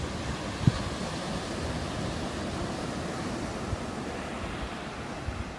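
Ocean surf breaking and washing up a sandy beach, a steady rush, with wind buffeting the microphone and a brief low thump about a second in.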